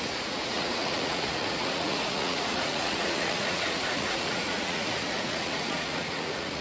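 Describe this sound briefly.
Lionel O-gauge model trains rolling on the layout's track.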